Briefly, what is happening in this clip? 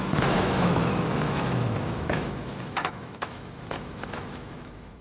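Fireworks popping and crackling, with a motorcycle engine running underneath.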